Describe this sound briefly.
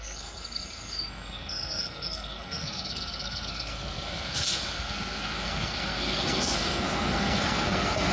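Northern diesel multiple unit approaching and passing close by, growing steadily louder.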